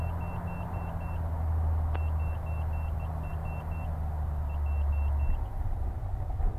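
Light aircraft's piston engine running at taxi power, heard as a steady low drone through the cockpit intercom. The drone stops about five and a half seconds in. Over it, groups of short high beeps repeat about five times a second.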